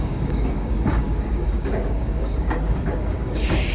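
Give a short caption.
Passenger coaches rolling slowly past, their wheels clicking and knocking over the track joints above a low rumble.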